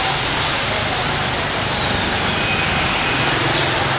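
Steady street traffic noise, with a faint high whine that slowly falls in pitch over the first couple of seconds.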